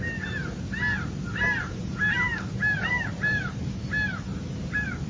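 A bird calling faintly in the background: a run of about a dozen short calls, each rising and then falling in pitch, repeated irregularly every half second or so.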